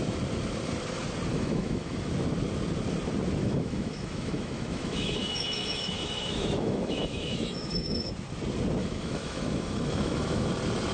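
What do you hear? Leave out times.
Road traffic heard from a moving motorbike: a steady rush of engine, tyre and wind noise.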